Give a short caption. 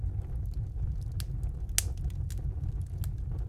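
Wood fire in a fireplace crackling: sharp, irregular pops and snaps of burning logs over the low sound of the flames.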